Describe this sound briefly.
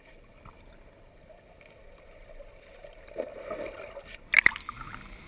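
River water heard with the microphone submerged: splashing as it goes under.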